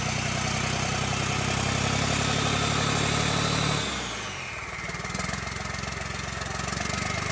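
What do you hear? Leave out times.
Secondhand four-cylinder diesel engine running on a test stand.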